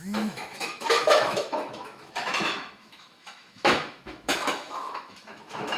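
Dishes and cutlery clattering: irregular clinks and knocks of bowls, plates and utensils being handled while food is served out.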